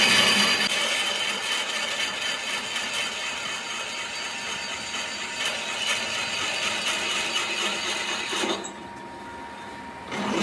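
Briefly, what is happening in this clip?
Drill press boring bolt holes through the flange of a cast iron truck brake drum.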